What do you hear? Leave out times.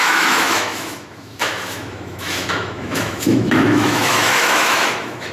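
A wide putty knife scraping wall putty across a plastered wall.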